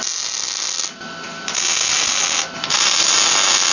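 MIG welder tacking square steel tubing onto a truck frame rail: the arc crackles and sizzles in three bursts of about a second each, with short pauses between them.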